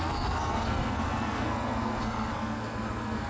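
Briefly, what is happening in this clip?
A steady low engine drone with a wash of outdoor wind-like noise, starting abruptly a moment in.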